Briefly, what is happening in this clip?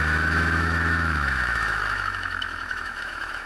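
Solo 210 single-cylinder two-stroke paramotor engine being run up by hand throttle. It is held at high revs, dropped back toward idle and opened up again several times.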